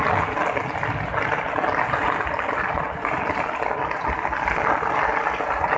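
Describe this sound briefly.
Steady rush of water falling and splashing onto a helmet and car hood in a rain test.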